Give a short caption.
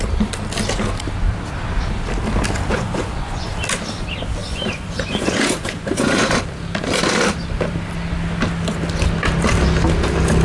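Plastic toy tricycle rolling, its hard plastic wheels and frame clicking and clattering.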